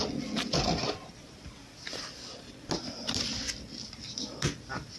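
Tarot cards being handled and slid from the front of the deck: a soft rustle, then a few sharp card clicks, the two loudest about three and four and a half seconds in.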